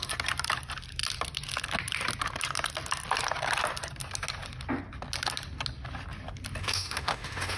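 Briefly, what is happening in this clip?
Thin clear plastic toy packaging crinkling and crackling.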